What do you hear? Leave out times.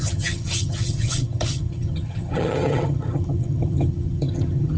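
Close-up chewing of a breakfast croissant sandwich: soft crunching with many small wet mouth clicks, over a steady low hum.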